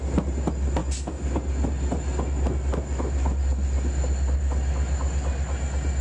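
Diesel-hauled Metra bilevel commuter train moving past along the platform, heard close by: a steady heavy low rumble with a rapid run of wheel clicks over the rail joints, about three or four a second, and a thin high whine running throughout.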